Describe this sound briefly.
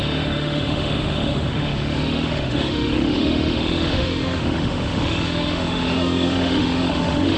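2018 KTM 500 EXC-F's single-cylinder four-stroke engine running under load, its pitch rising and falling with the throttle.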